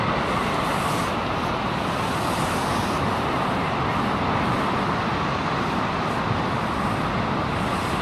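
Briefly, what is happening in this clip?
Steady din of a common guillemot colony, the birds' massed calls blended with wind and sea noise.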